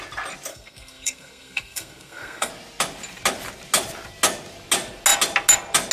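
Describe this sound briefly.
Hammer tapping a steel punch to drive a new row-unit pivot pin through its mount on a John Deere 1895 air drill.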